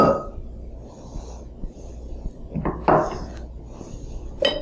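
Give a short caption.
A muddler pounding a pineapple chunk in the bottom of a stainless steel cocktail shaker.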